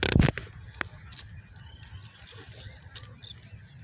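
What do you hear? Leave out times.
Rustling and sharp crackles of a nylon cast net being handled by hand on grass.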